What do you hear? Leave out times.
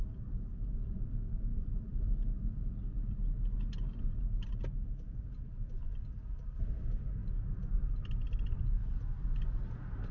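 A car driving slowly: a steady low rumble of engine and road noise, with a few faint clicks.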